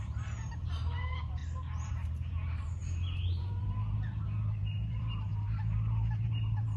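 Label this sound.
goose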